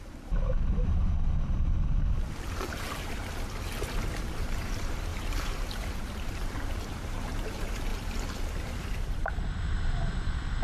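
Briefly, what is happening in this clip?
Pool water heard as if from under the surface.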